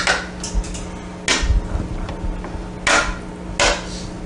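A metal serving spoon clinking and scraping against a casserole pan and a ceramic serving plate as roasted food is spooned out: about five sharp, separate clinks spread over a few seconds.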